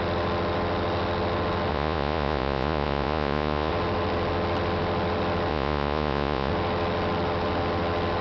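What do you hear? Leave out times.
Paramotor engine and propeller running steadily in flight at a constant throttle, loud and even, with no change in pitch.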